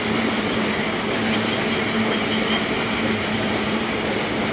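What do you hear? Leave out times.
A long rake of BCNA covered goods wagons rolling past with a steady rumble and wheel clatter.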